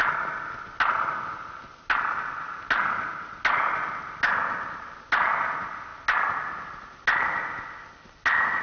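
Slow, single hand claps, each with a long echoing tail, about one a second and spacing out slightly toward the end.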